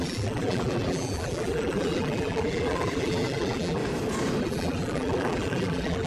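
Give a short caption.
Double-stack intermodal freight cars rolling past: a steady rumble of steel wheels on rail, with scattered clicks as wheels cross rail joints and a steady ringing tone from the wheels and rails.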